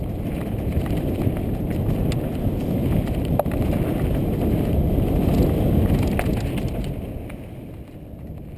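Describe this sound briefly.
Mountain bike rolling fast down a dry dirt singletrack.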